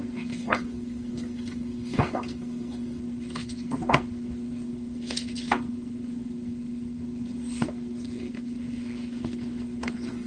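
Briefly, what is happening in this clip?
Origami paper and the pages of a paperback book handled: scattered short, crisp paper rustles and light taps.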